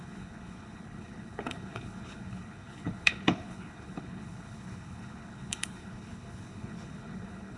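Test leads and clips being handled on a wooden bench: a few light clicks and knocks, the loudest pair about three and a half seconds in, over a steady low hum.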